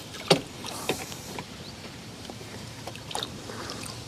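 A few faint, sharp clicks and taps: three close together in the first second and another little cluster a bit past three seconds, with little else between them.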